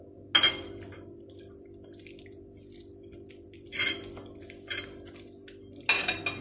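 Hand-mixing chicken in a yogurt-and-spice marinade in a ceramic bowl, with a few sharp clinks of the metal spoon against the bowl: once about half a second in, a couple around the middle, and one more near the end. A steady low hum runs underneath.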